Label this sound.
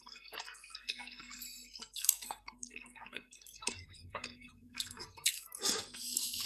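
chewing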